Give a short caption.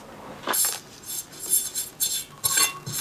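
Metal offset spatula spreading and smoothing whipped cream over a crepe layer: quiet, quick scraping strokes in runs.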